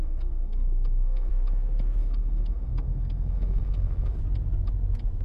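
Car's turn-signal indicator ticking steadily, about three clicks a second, heard inside the cabin over the engine's low rumble. The rumble grows about two and a half seconds in as the car pulls away from the lights.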